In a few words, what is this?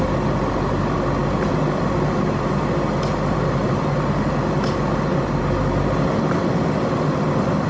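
backhoe loader engine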